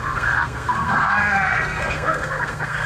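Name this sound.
goose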